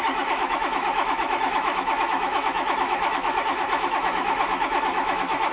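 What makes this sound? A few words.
diesel engine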